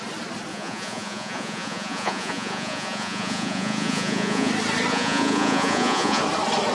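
A motor vehicle engine running steadily, getting louder over the second half, with a single sharp click about two seconds in.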